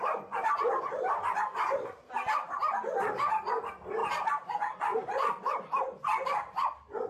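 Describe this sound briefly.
Many crated dogs barking nonstop.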